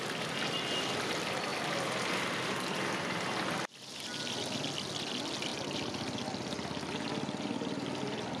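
Raw banana bajji frying in a kadai of hot oil: a steady sizzling hiss that cuts out briefly about halfway through.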